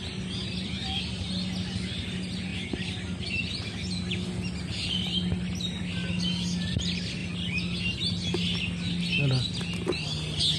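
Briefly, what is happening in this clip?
Small birds chirping in a dense, continuous chorus.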